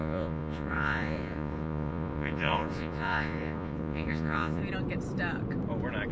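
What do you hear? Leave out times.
Steady road and engine noise inside a car cabin at highway speed, with people's voices over it now and then.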